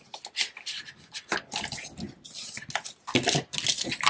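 Paper banknotes and a clear vinyl cash envelope rustling and crinkling as they are handled, in a quick, irregular run of short rustles.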